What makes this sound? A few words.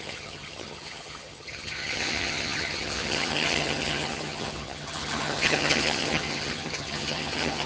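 ocean waves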